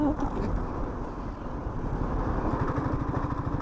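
Royal Enfield Meteor 350's single-cylinder engine running under way, with a steady low beat of firing pulses that grows plainer in the second half, over wind and road noise.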